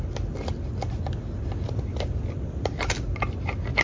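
Fingers rubbing and pressing vinyl transfer tape down onto a 3D-printed plastic cup: a run of small scratchy crackles and ticks over a steady low hum.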